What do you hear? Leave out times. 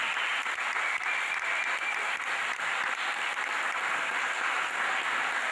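A crowd applauding: dense, steady clapping from many hands.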